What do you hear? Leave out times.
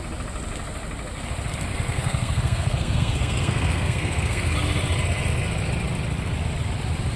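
Slow road traffic.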